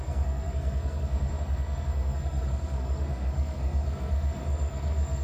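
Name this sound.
locomotive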